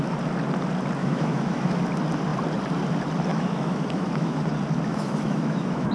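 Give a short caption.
Steady rush of water over a river riffle running fast.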